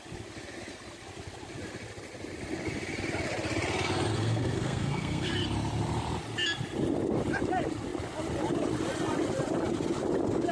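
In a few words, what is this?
engine and voices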